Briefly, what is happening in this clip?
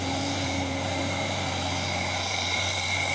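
Heavy trucks running through a hairpin bend, with a low engine rumble.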